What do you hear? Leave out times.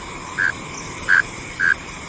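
Mole cricket calling.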